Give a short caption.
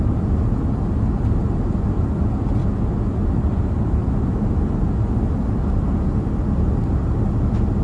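Airbus A350-900 cabin noise in flight: a steady, even rumble of airflow and engines.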